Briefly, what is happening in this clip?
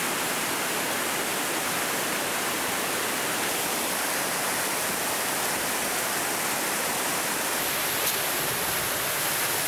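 Whitewater rapids rushing steadily over rock.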